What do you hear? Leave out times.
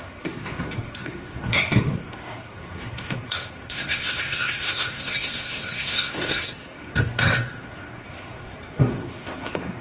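Kitchen clatter: utensils and dishes knocking and clinking on a steel counter and cutting board, with a few sharp knocks.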